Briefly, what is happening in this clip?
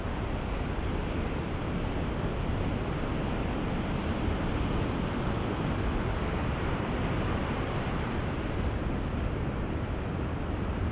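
Ocean surf breaking on a sandy beach: a steady rush of broken waves that swells and eases slowly.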